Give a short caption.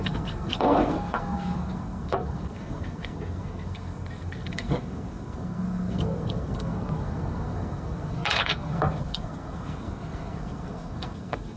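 Small metal parts of a disassembled egg beater hand drill, the chuck pieces and screws, clicking and clinking as they are handled and set down on a wooden workbench. A few sharper knocks are scattered through.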